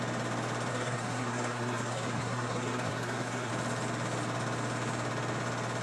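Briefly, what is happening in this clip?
8mm film projector running: a steady mechanical whirr and clatter over a constant low hum that does not change.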